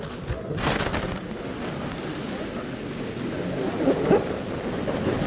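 Liquid nitrogen boiling with a steady hiss as a room-temperature rubber balloon is pushed down into the bucket, the warm balloon making it boil while the air inside is cooled. A couple of knocks at the start.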